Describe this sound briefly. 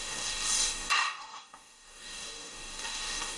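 Light handling of china plates on a table.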